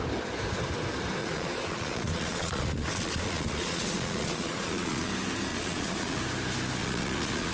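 A steady low mechanical hum, with a few short rustles and taps of paper label sheets being handled on a stone countertop, the clearest between about two and a half and three and a half seconds in.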